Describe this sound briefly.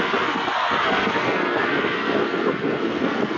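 Bombardier Dash 8 Q400 turboprop engines and propellers running steadily as the aircraft flies in low over the runway to land, with gusts of wind buffeting the microphone.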